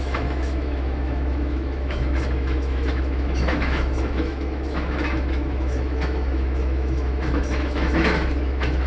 Saundatti, Near Khadi Kendra, Enfer mecanique
Karnataka, India, 23 October